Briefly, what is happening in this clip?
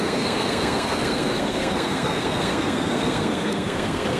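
Dacia Logan driving at steady speed: a steady rumble of road, engine and wind noise, with a thin high whine that drifts slowly up and down in pitch.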